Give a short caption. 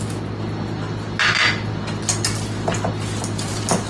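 Metal spoon clinking and scraping against a stainless steel mixing bowl while stirring chicken salad.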